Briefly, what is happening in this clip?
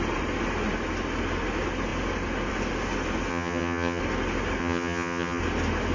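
Paddy thresher running steadily under load: a loud, continuous mechanical drone with a strong low hum under a broad rushing noise of straw and grain going through the machine.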